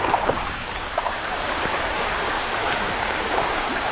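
Heavy rain falling steadily on a small trout creek, mixed with the creek's running water: an even hiss, with a few louder taps near the start.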